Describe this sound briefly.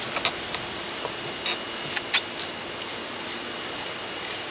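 Fillet knife cutting along a wahoo's backbone, giving a few short faint clicks as the blade rides over the vertebrae, over a steady outdoor background hiss.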